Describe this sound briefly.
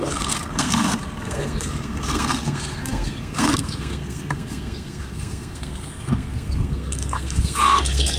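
A plastic chick drinker is handled, with a few knocks and clicks as it is turned over and set down.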